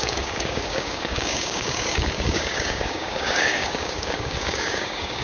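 Wind buffeting a phone's microphone on the move outdoors: an irregular low rumble over a steady hiss.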